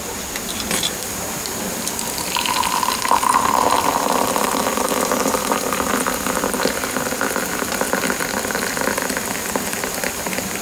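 Tea pouring from a clay teapot into a ceramic cup, a steady trickling stream that starts about two seconds in. Before it, the crackle of a wood fire.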